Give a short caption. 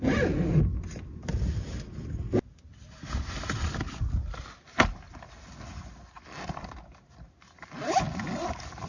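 Zippers on the rooftop tent's fabric window panels being pulled in several separate strokes, with nylon fabric rustling between them.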